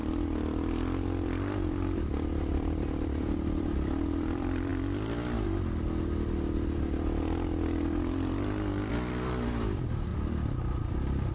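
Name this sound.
dirt bike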